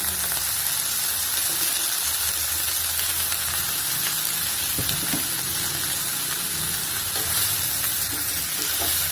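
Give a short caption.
Food frying in hot oil in a pan, a steady sizzle as it is stirred, with a few sharp knocks of a utensil against the pan.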